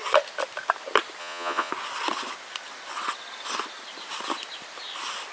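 Hard plastic casing of an S-Thunder airsoft water landmine being handled and twisted: two sharp clicks, about half a second and a second in, then a run of short scraping rasps, about one every half to three-quarters of a second, as the threaded top is turned.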